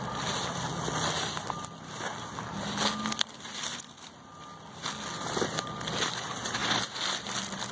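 Footsteps crunching and crackling through dry grass and saw palmetto brush in irregular strokes, with a louder crackle near the end. A low steady hum runs underneath.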